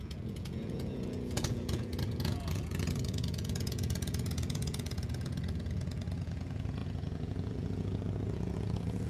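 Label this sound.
motorcycle engine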